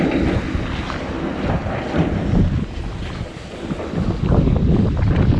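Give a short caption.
Wind buffeting the microphone over footsteps on a gravel track.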